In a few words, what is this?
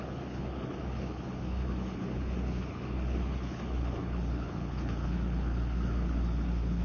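ship engine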